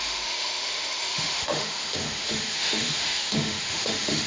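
Radish slices sizzling in a hot wok with a little added boiling water as the liquid cooks down. From about one and a half seconds in, a metal wok ladle scrapes and turns them in the wok in uneven strokes.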